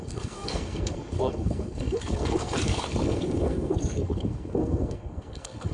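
Strong wind buffeting the microphone: a loud, gusting low rumble.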